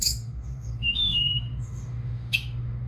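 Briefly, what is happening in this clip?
Hill blue flycatcher (Cyornis whitei) singing.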